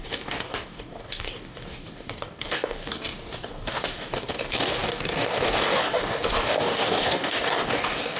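Stiff paper wrapping, not tissue, crinkling and rustling as it is unfolded and pulled out of a cardboard box. The first half has only light scattered handling clicks. From about halfway the crackling becomes dense and louder.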